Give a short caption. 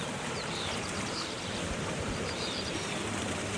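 A steady hiss of running water with small birds calling over it: quick high chirps and short trills of rapid notes, repeated throughout.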